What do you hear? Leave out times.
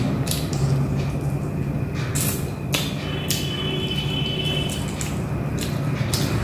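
Close-up wet mouth sounds of eating: fingers being licked and sucked, lip smacks and chewing, heard as an irregular run of short, sharp clicks.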